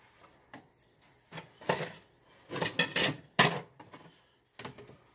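A big spoon stirring shredded cheese into a thick soup in a pot, knocking and scraping against the pot several times. The loudest clatter comes about two and a half seconds in.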